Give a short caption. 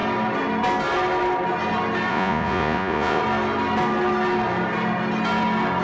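Large bronze church bell, the Stephanus bell of St. Stephan, swinging and struck again and again by its clapper, heard up close from inside the bell chamber.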